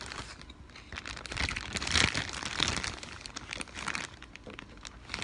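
Crinkling and rustling of food packaging being handled, loudest in the middle, with a few sharp clicks later on.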